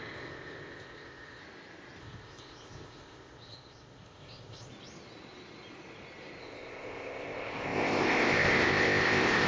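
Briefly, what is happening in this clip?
Shinkansen bullet train running past on a viaduct.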